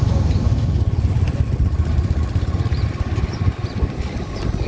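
A nearby engine running with a steady low rumble that eases slightly near the end.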